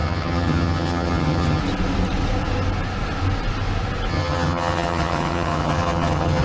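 Steady low mechanical hum from a powered-up Bridgeport Romi EZ-Path II CNC lathe as its carriage is hand-cranked along the bed with the handwheel, with a louder stretch of noise about four and a half seconds in.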